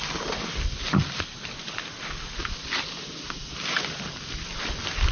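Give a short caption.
Steady high-pitched insect drone in the woods.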